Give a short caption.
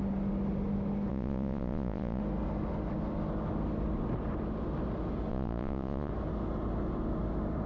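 Alfa Romeo Spider's engine running at a near-steady pitch while the car cruises, heard from the open cockpit along with wind and road noise.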